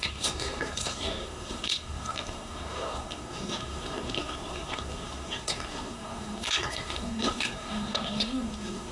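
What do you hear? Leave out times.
Close-miked chewing of a mouthful of kottu roti, with many sharp, irregular wet mouth clicks and smacks, and the occasional tap of a wooden spoon on a ceramic plate.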